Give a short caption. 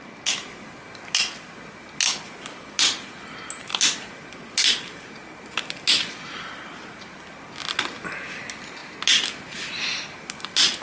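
Flakes popping off the edge of a round stone biface under a hand-held pressure flaker.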